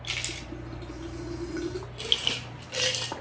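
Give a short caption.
A man drinking from a glass in a series of gulps and swallows, close to the microphone.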